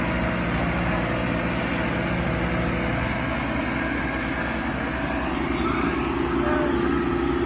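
Mahindra Arjun and Sonalika tractor diesel engines running together under throttle, with the engine note rising and strengthening about three seconds in.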